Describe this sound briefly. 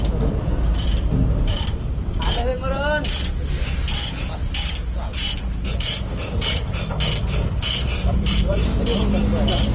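A heavy vehicle engine idling with a strong low rumble. After a cut, a long run of regular sharp metallic clicks and rattles from a worker freeing the lashing at the crane's wheel, typical of a chain binder's ratchet being worked loose.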